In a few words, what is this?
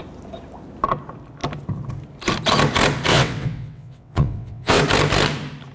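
impact gun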